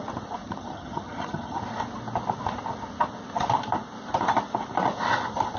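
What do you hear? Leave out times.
Small clicks, taps and rattles of an opened 3-inch floppy disk drive's metal chassis, circuit board and connectors being handled by hand.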